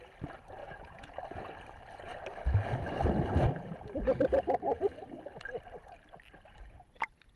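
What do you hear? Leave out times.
Sea water sloshing and bubbling around an underwater action camera, muffled, with scattered knocks and thumps.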